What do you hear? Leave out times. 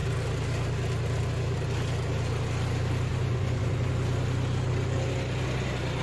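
John Deere 5039D tractor's three-cylinder diesel engine running as the tractor is driven over rough ground.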